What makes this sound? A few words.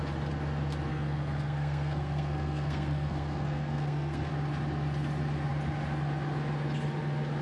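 boat engine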